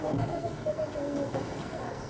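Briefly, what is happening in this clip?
Wooden skin-on-frame kayak frame being turned over and set down on a table: a few light wooden knocks.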